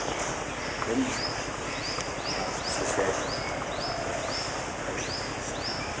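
A small animal calling: a short high chirp that rises and then holds, repeated steadily about twice a second.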